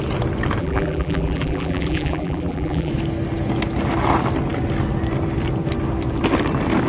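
Kittens and a cat eating wet food from a metal dish, with scattered short chewing clicks. Under them runs a steady low motor-like hum with one constant tone.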